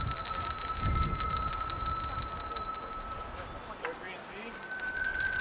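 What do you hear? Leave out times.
Small handbells ringing in a sound check, one note at a time.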